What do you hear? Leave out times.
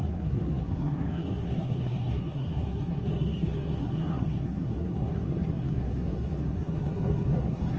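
A pack of motorcycles running together close by, a dense, steady engine rumble.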